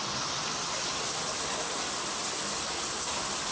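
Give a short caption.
Steady rain falling in a thunderstorm, with scattered drips ticking on nearby surfaces.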